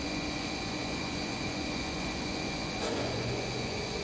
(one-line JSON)
{"title": "Brewery Moucha, sounds of brewing craft beer, Údolní, Praha-Praha, Czechia - Brewery atmosphere", "date": "2022-04-07 11:32:00", "description": "The general brewery atmosphere when the processes are on-going and it's a question of waiting the appropriate amount of time.", "latitude": "50.03", "longitude": "14.41", "altitude": "201", "timezone": "Europe/Prague"}